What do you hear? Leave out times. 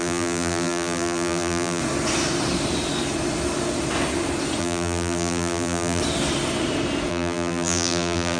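Cement roof tile making machine running with a steady mechanical drone.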